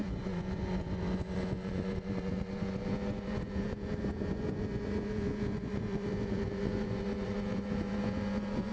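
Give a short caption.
Yamaha motorcycle engine, heard from the handlebars, pulling away from a standstill.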